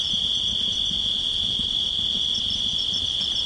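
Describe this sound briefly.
Crickets chirping in a steady, continuous high trill.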